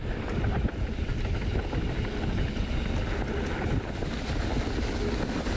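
Loud, steady rush of wind on an action camera's microphone, with the rattle of a mountain bike over rough dirt trail on a fast descent.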